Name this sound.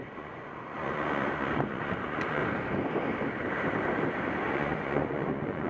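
wind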